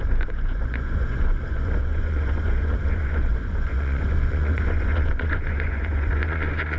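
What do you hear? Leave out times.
Vehicle engine running with a low, steady hum as it drives a rough, stony dirt track, its pitch stepping up and down now and then. Frequent short knocks and rattles come from the bumpy ground, heard close from the bonnet.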